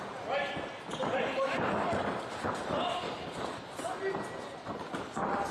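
On-court sound of a basketball game: a ball bouncing on the court a few times, with faint voices of players calling out.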